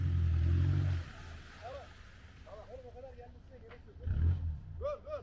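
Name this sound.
car engine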